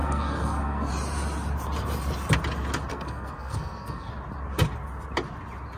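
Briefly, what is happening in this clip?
Hands unplugging a headlight bulb's plastic connector through a wheel-arch access panel: scattered small clicks and knocks of plastic parts being handled, over a faint low rumble.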